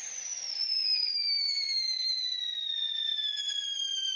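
Whistle stage of a ground whistle-to-salute firework: a loud, piercing scream that sinks slowly and steadily in pitch as the whistle composition burns down. This is the build-up that ends in the salute's bang.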